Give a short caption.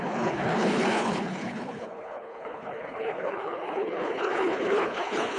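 Jet noise of a Lockheed Martin F-22 Raptor's twin Pratt & Whitney F119 turbofans as it flies a low display pass.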